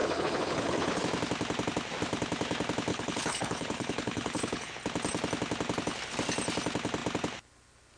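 Machine-gun fire: several long bursts of rapid, evenly spaced shots with brief pauses between them, stopping abruptly near the end.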